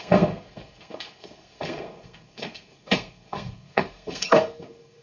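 A run of about ten knocks and thuds from someone moving about in a hurry. The loudest comes near the end and is followed by a short ringing tone.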